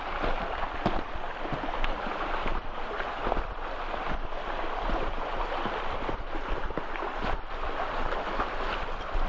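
Loud rushing noise of wind buffeting the microphone over the flow of a shallow rocky creek, rising and falling unevenly, with a few faint knocks about once a second.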